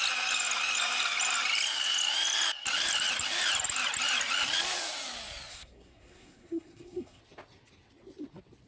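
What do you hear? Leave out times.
Power drill with a hole saw cutting through a wooden board.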